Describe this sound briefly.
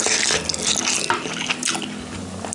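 Wet, sticky squishes and clicks of fingers pressing cooked rice and cheese-sauced food together into a bite by hand, with small mouth smacks from chewing.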